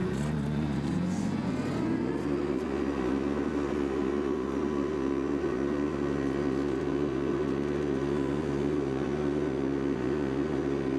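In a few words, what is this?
tractor engine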